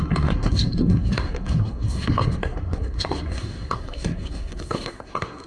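Pickleball paddles striking a plastic pickleball during a doubles rally: a quick run of sharp pops, each with a brief ring, coming about every half second to a second.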